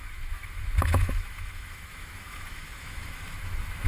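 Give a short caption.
Mountain bike riding fast down a rough forest singletrack: a constant low rumble of wind on the microphone and tyres on dirt.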